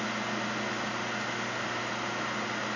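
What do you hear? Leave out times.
Enco X6320A milling machine's spindle motor switched on.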